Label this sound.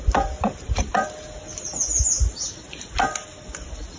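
frying pan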